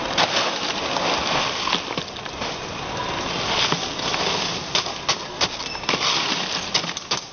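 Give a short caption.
Crushed ice being pushed and spread across a stainless steel display tray with a plastic cutting board: crunching and scraping of ice.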